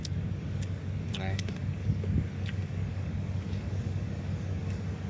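Low, steady drone of a large cargo ship's engine passing on the river, with a few faint scattered ticks.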